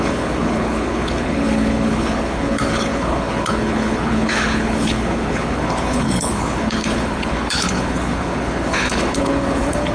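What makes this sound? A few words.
cutlery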